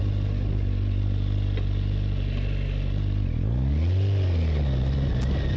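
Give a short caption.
Motorcycle engine running under way, with a rush of wind noise.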